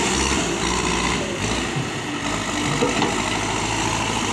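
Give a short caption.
Diesel engine of a Manitou TLB 740S backhoe loader working under load while it carries a bucket of stone blocks and lifts its front loader arm. The engine's note holds steady.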